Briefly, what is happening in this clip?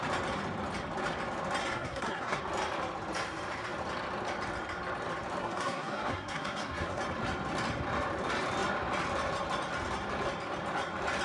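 Drive machinery of a spinning arm thrill ride running steadily: a continuous mechanical whine with fast, irregular clicking over it.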